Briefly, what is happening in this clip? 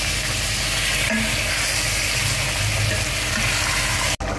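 Chicken pieces sizzling in hot oil and spice masala in a steel pot while a metal spoon stirs them, knocking against the pot a few times.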